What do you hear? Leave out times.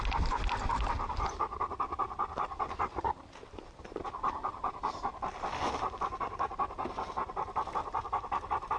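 A dog panting close to the microphone in quick, even breaths.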